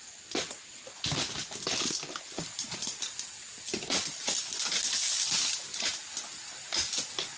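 Irregular chops and knocks of a long-handled pruning blade hacking at the frond bases of an overgrown oil palm, with a stretch of frond rustling and crunching about halfway through. A faint steady high-pitched tone runs underneath.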